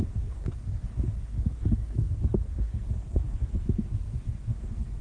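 Wind buffeting the microphone: a steady low rumble broken by irregular muffled thumps, which cuts off suddenly near the end.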